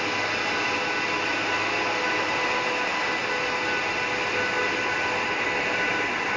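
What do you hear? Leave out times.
Electric-hauled City Night Line passenger train pulling out of the station: a steady rumble of wheels on rail with a steady whine of several tones from the electric locomotive, echoing in the underground station hall.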